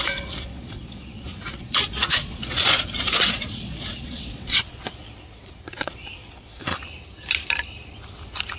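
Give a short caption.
Folding metal Firebox camp stove being unpacked and assembled by hand: rustling and tearing as its pouch is opened.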